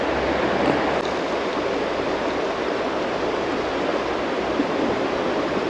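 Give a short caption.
Steady rush of flowing river water.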